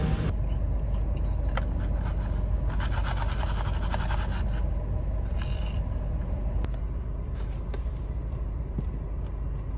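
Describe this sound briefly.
Steady low rumble inside a car's cabin, with now and then the rustle and scrape of a paper donut box being opened and handled.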